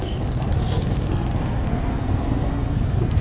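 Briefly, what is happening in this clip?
A motor vehicle engine running steadily with a low rumble.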